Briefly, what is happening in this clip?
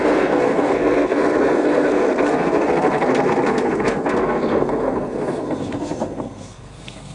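Wilson three-phase lathe's geared headstock switched straight on, direct on line with the clutch disconnected, and running steadily in its 200 rpm range with a noisy gear whir.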